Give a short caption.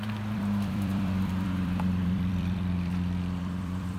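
Lamborghini Aventador's V12 engine running at low revs, a steady deep engine note as the car moves off slowly.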